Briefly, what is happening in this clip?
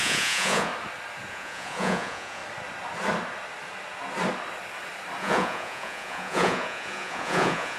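Two steam locomotives, Strasburg Rail Road's 4-8-0 No. 475 and 2-10-0 No. 90, starting a train.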